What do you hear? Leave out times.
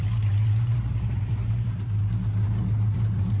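Old hot rod's engine running steadily at low speed, a deep even drone heard from inside the open car as it rolls along.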